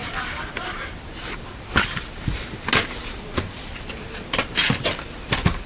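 Plastic DVD case being handled and opened: a string of scattered clicks and rustles, the sharpest about three seconds in.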